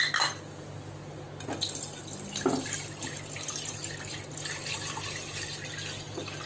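Full-cream milk pouring from a plastic jar into a nonstick kadhai, a steady splashing pour from about one and a half seconds in until near the end. Two sharp knocks come just before the pour, and a dull knock as it begins.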